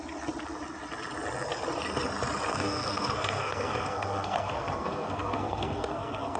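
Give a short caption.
OO gauge model train running past close by: the steady rumble of its wheels on the track and the locomotive's motor, growing louder as the coaches pass, with scattered small clicks.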